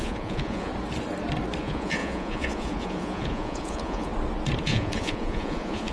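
Fingers scraping and picking up the last grains of rice from a plate, with a few sharp clicks and taps on the plate, the loudest about four and a half seconds in, over a steady low hum.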